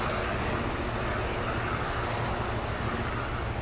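Suzuki V-Strom 1050's V-twin engine running steadily at low speed, heard from on the moving bike.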